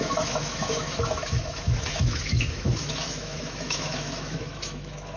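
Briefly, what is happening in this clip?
Kitchen mixer tap running into a stainless steel sink while a whole raw chicken is rinsed and rubbed under the stream, the water splashing off the bird.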